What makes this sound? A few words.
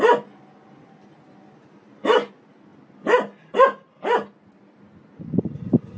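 dog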